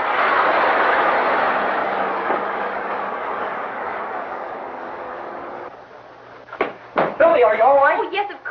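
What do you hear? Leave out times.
Old open touring car driving past on an early film soundtrack.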